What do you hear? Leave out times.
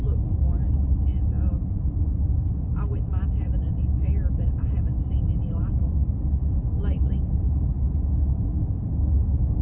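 Steady low rumble of a car driving at road speed, heard from inside the cabin, with a voice talking on and off over it.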